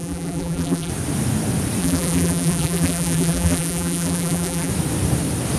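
Sea surf washing in and breaking against a rock seawall: a steady rush of water with a deep rumble, growing louder about one and a half seconds in.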